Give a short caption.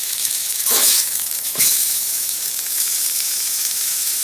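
Ribeye steak sizzling on a hot flat-top griddle.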